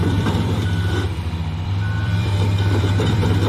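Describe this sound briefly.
John Deere 470G LC excavator's Isuzu 6UZ1X diesel engine running steadily under hydraulic load.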